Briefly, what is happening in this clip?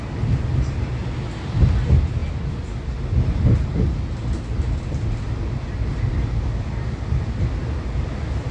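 Siemens Combino low-floor tram running, heard from inside the passenger cabin: a steady low rumble of wheels and running gear on the rails.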